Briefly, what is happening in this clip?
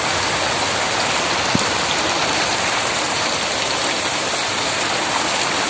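Heavy rain falling steadily on bare earth: a dense, even sound of drops that holds unchanged throughout.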